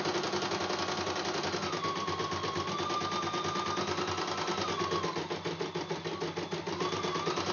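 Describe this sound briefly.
CNY E900 computerised embroidery machine stitching a design on a test run.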